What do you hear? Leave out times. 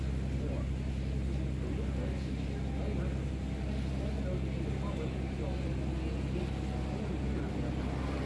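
Boat engine running steadily, a low even hum.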